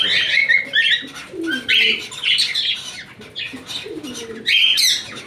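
Cockatiels chirping and calling in repeated short bursts, with a louder, shriller call about four and a half seconds in.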